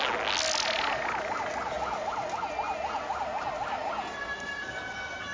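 Emergency vehicle siren wailing quickly up and down, which stops about four seconds in. A short whoosh swells and fades in the first second.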